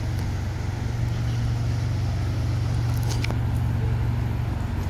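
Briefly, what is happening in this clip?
City street traffic: a steady low engine hum under general traffic noise, with a few faint clicks.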